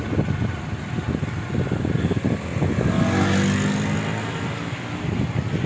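A motor vehicle passing by on the road: its engine note and tyre noise swell about two and a half seconds in and fade again over a second or two, over a steady low rumble.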